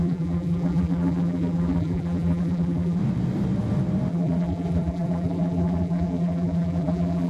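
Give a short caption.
Boeing 777-300ER cabin noise on approach: a steady, loud roar of airflow and engines.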